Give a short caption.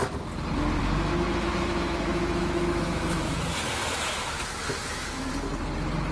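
Heavy earthmoving machinery's diesel engine running under changing load.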